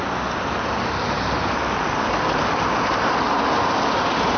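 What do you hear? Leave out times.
Road traffic on a city street.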